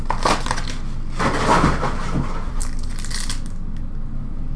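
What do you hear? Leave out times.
Retail foil packs of hockey trading cards being torn open, their wrappers ripping and crinkling in a string of irregular crackles.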